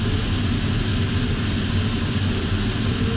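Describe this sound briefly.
Steady rush of air over a sailplane's canopy in gliding flight, heard inside the cockpit, with a low hum underneath.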